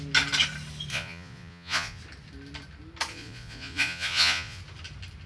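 Badminton racket being strung on a stringing machine: sharp clacks and ratchet-like clicks from the clamps and tension head as each string is pulled and tensioned one at a time, with short squeaks of the string drawn through the frame.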